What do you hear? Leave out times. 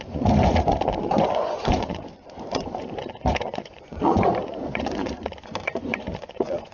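Firewood logs being dropped and stacked into a canoe.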